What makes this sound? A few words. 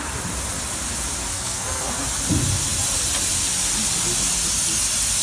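steam locomotive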